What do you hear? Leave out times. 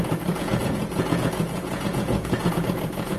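Treadle-driven Montgomery Ward Signature series sewing machine running steadily in free-motion embroidery, its needle stitching in a rapid run of strokes, slowing briefly a couple of times.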